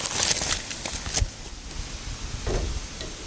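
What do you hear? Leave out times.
Newspaper and magazine packing paper rustling and crinkling as it is pulled out of a cardboard box.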